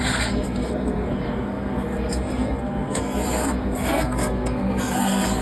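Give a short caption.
A plastic drafting compass handled and adjusted with scattered small clicks and taps, and its lead scratching arcs onto a wooden disc in intermittent light scrapes, over a steady low hum.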